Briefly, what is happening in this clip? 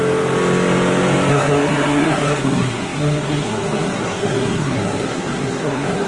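Small-block Ford V8 roller motor of a 1963½ Ford Galaxie 500, heard from inside the cabin, accelerating hard through the gears of its five-speed manual.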